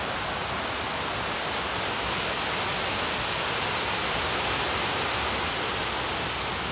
a stop at a quiet pond covered with duckweed and surrounded by thick bushes. big, dense trees pouring a rich, fading swoosh with thousands of their small leaves. sparse bird chirps, a rooster from a nearby farm. at one point a shriveled leaf fell down on the recorder.
Poznan, Poland, 22 June, 12:14